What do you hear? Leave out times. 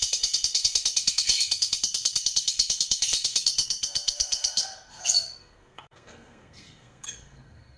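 Lovebird calling.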